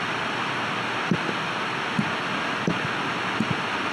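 Several short clicks from a computer's pointing device, irregularly spaced, over a steady faint hiss, as an image is clicked, dragged and resized.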